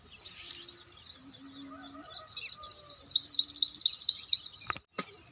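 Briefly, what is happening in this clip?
Birds and insects: runs of rapid chirping trills over a steady high-pitched insect drone.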